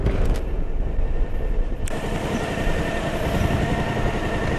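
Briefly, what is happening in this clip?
Motorcycle engine running under heavy wind rumble on the microphone.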